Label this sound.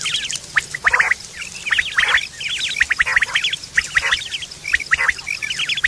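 quail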